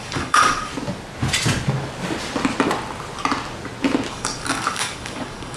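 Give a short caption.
Crunchy Japanese-style peanuts, with their crisp coating, being chewed: faint crunches and clicks.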